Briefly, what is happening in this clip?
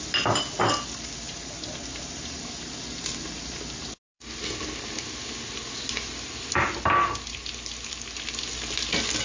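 Home cooking in short cuts.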